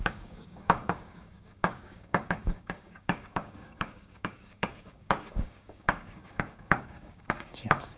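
Chalk on a blackboard as words are written out: a quick, uneven run of sharp taps and short scrapes, a few strokes a second.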